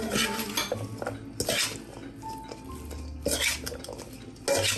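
A metal spoon scrapes and clinks against a stainless steel mixing bowl while stirring shredded chicken and diced celery. There are several separate strokes, and the loudest clank comes near the end.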